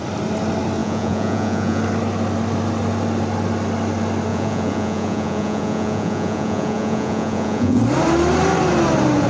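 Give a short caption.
Nissan pickup truck's engine running as it drives up over rough ground.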